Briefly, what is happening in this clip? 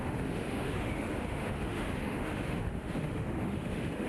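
Steady wind noise buffeting the microphone of a camera on a moving bicycle, with the rush of the road beneath.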